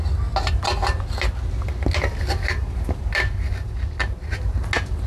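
Aviation snips cutting a thin steel tabica drywall edge profile in short bites: a run of irregular sharp clicks and snips as the blades close on the metal, the loudest a little past two and three seconds in.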